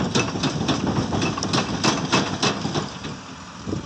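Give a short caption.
Wheel loader's diesel engine running.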